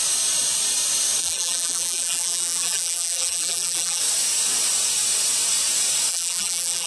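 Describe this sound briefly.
Vacuum brake bleeder hissing steadily as it draws brake fluid from the master cylinder down through the new line to the caliper's open bleeder nipple.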